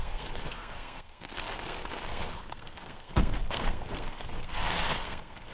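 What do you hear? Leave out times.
Coleman Swagger 3P tent's nylon fabric rustling and crinkling in repeated swishes as it is unpacked and spread out, with a few thumps of the tent poles knocking on the wooden deck.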